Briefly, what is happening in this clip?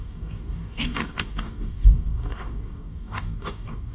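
Small wood campfire crackling faintly, with irregular sharp snaps and clicks as twigs are fed into it.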